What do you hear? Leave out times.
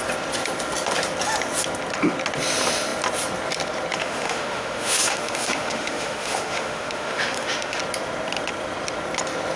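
A small dog moving about on a concrete floor and a chair, making scattered light clicks and knocks.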